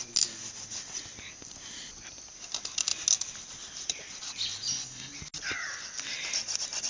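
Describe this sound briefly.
A knife blade scraping along a whole fish's skin in short, scratchy strokes as the fish is cleaned.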